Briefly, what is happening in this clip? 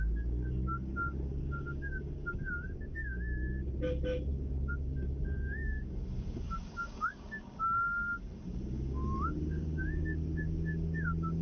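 A person whistling a wandering tune in short phrases of gliding notes, over the steady low hum of the car's engine.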